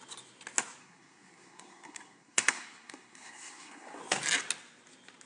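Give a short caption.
Plastic snap clips of an HP DV7 laptop's LCD bezel clicking and popping loose as the bezel is pried off the screen by hand.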